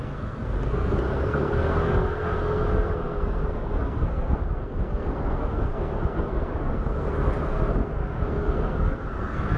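Motor scooter ridden along a road: a steady rumble of wind and engine on the on-board microphone, with a faint whine that comes and goes.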